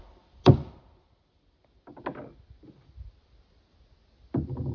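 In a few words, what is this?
mallet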